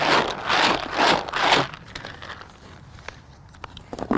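Floater mixer biscuits rattling and swishing inside a lidded plastic bucket as it is shaken to coat them in oil, in a rhythmic run of about two shakes a second for the first two seconds. Quieter after that, with a few light clicks near the end.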